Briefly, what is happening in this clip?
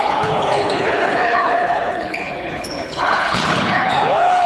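Volleyball rally on a hardwood gym floor: sneakers squeaking in short curving chirps, the ball struck and bouncing with sharp knocks, and players shouting calls.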